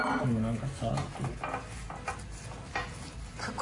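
Oiled kitchen paper wiping round the hollows of a takoyaki pan, with a few light knocks and clinks of cookware spread through.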